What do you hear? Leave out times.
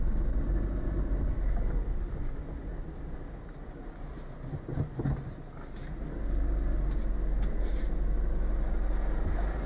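Car cabin noise while driving, picked up by a dash cam's built-in microphone.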